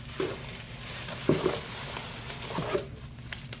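Packing material rustling inside a cardboard shipping box as items are lifted out by hand, with three soft knocks, the loudest about halfway through.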